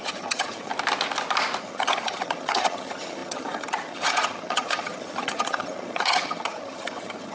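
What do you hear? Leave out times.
Red plastic toy monster truck handled and wiped with a cloth: irregular clicks and knocks of hard plastic and rubber wheels.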